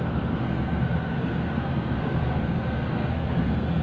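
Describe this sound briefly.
Twin Scania DI13 marine diesel engines of a harbour ferry running steadily at cruising speed, heard inside the passenger cabin as a loud, even low drone with a faint steady whine above it.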